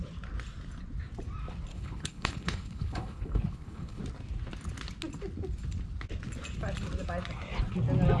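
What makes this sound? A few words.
voices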